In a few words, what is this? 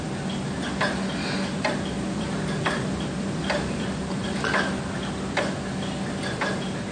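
clock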